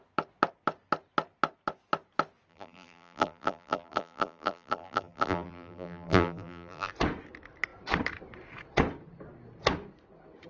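A kitchen knife rapidly chopping red chillies on a cutting board, about four strikes a second with a brief pause. From about five and a half seconds in come slower, irregular knocks and taps over a busier background, as a small crab and snails are handled with a knife over a plastic basin.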